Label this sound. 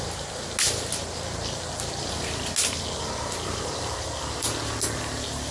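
frying fish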